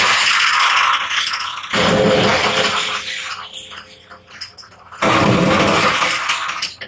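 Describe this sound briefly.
Coil winding machine running, its spindle of bobbins spinning as copper wire winds on, with a noisy metallic rattle.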